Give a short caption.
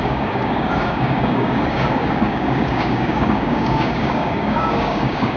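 Distant fireworks display: many aerial shells bursting together merge into a continuous rolling rumble, with faint crackles over it.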